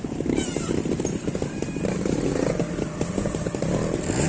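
Trials motorcycle's single-cylinder engine running at low speed, the throttle blipped so the revs rise and fall as the bike picks its way through the section.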